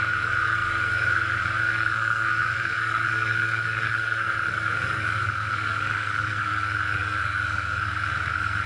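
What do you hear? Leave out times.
Paramotor engine and propeller running steadily in flight.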